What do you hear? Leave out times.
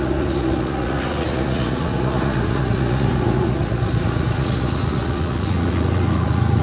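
CN (Canadian National) train running, a steady low rumble and hum that gets gradually louder.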